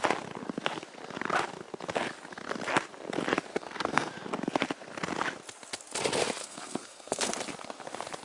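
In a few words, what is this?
footsteps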